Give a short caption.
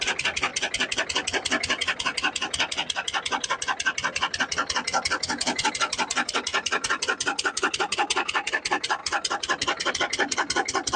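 Single-cylinder Lister-type diesel engine running at a steady speed with an even, rapid exhaust beat as it drives a tractor-mounted rotavator.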